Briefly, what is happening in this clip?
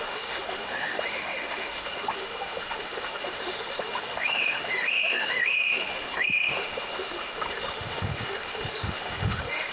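Steady rush of running water, with short high calls repeated in quick runs of four or five notes, several times over.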